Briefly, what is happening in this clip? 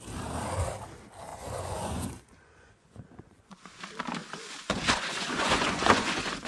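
Heavy-duty mylar emergency blanket crinkling and rustling as it is handled and shaken out.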